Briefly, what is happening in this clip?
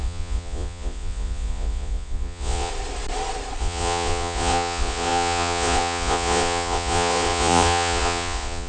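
Porsche 911 Carrera (991.1) flat-six on its stock exhaust without valves: idling.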